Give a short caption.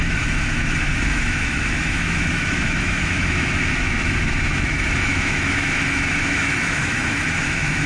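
Car driving steadily on a snow-packed road: a continuous low engine hum mixed with tyre and road noise, rising and falling slightly in level.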